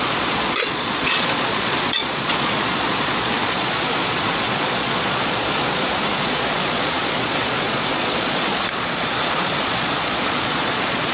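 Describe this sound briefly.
Steady rushing of a mountain stream.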